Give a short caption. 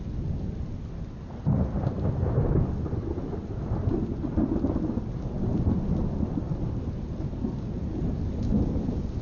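Thunder rolling over steady rain.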